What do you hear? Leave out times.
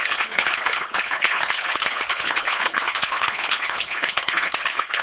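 Small crowd applauding.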